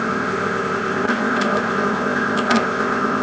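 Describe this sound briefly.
Steady electric hum and whir of a running motor or fan, unchanging throughout, with a few faint light clicks over it.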